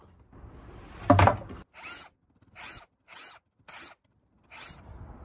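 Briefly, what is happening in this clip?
Wood knocking as boards are handled.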